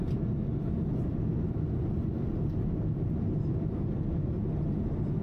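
Boeing 787 passenger-cabin noise in cruise: the steady, loud, low rumble of the engines and the airflow over the fuselage, heard from a seat inside the cabin.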